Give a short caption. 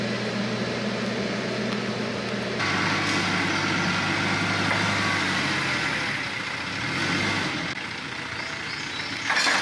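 TYM TX47 compact tractor's diesel engine running.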